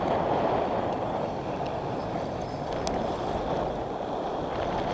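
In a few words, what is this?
wind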